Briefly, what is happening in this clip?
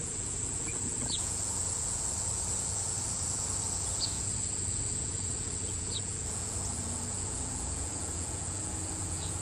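Steady, high-pitched insect chorus of crickets or similar.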